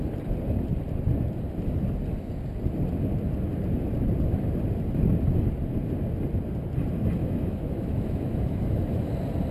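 Wind buffeting the microphone of a bicycle-mounted camera while riding, a steady low rumble mixed with tyre noise on the road surface.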